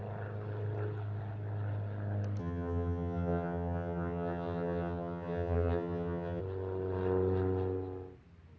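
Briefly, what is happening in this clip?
A Christen Eagle II aerobatic biplane's four-cylinder Lycoming engine and propeller droning in flight.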